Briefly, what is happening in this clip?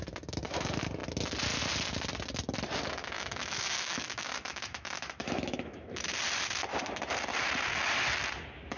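A fireworks display going off.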